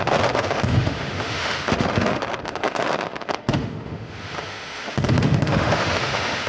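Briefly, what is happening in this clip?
Aerial fireworks display.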